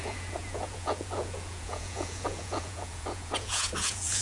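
Blunt scalpel blade scraping fused overpaint from an oil painting's canvas in short repeated strokes, about three or four a second. The blade is shaving the peaks of the thick overpaint down to the original paint layer.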